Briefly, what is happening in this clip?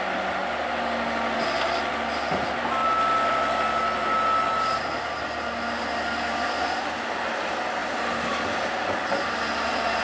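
Tatra 815 UDS-114 telescopic excavator working: its engine and hydraulics run under changing load as it digs and swings a bucket of soil, with a whine that rises and falls in pitch.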